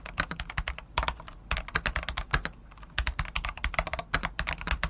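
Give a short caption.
Typing on a stock Keychron V1 mechanical keyboard with Akko CS Ocean Blue switches and CSA-profile PBT keycaps. A few keystrokes come first.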